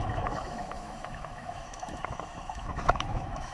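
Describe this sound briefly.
Underwater sound through an action camera's housing.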